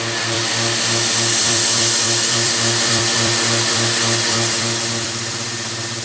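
Carbide end mill full-slotting 304 stainless steel on a CNC mill, with a steady hiss from a Fogbuster air-mist coolant nozzle. A low hum pulses about three times a second under the hiss and steadies near the end.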